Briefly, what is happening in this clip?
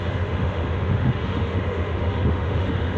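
Steady low mechanical rumble with a droning hum, engine-like, holding an even level throughout.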